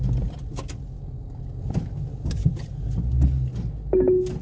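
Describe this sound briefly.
Steady low rumble of a car cabin on the move.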